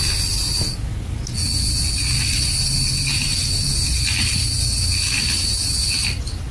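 Small electric hoist motor of a model jib crane whining steadily as it winds the hook cable. It stops about 0.7 s in, starts again about half a second later and runs for about five seconds, letting the hook down, then stops about 6 s in.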